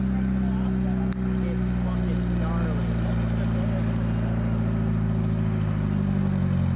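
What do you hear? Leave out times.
A vehicle engine idling steadily close by.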